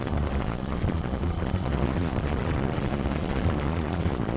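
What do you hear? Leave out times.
A small engine running steadily at constant speed, with a high thin whine above its hum, and wind buffeting the microphone.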